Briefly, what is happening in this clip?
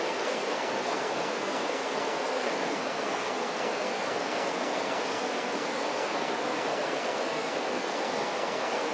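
Shallow rocky stream rushing over stones, a steady rush of water.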